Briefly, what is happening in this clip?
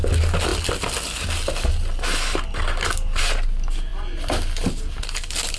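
Plastic wrapping crinkling and tearing as a sealed trading-card box and pack are opened by hand, with short rustles and taps of cardboard.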